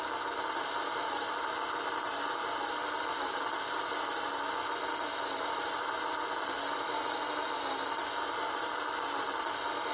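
Servonaut sound module in an RC Komatsu PC700 excavator model playing its simulated diesel engine sound through the model's loudspeaker, running steadily with no change in pitch.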